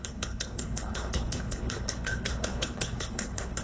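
A metal fork beating egg yolks in a ceramic bowl, clicking rapidly and evenly against the bowl, about seven strokes a second.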